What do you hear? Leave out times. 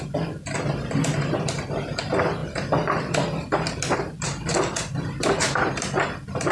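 Glossy coated-paper pages of a large hardbound photo album being turned one after another: quiet, irregular paper flicks and rustles.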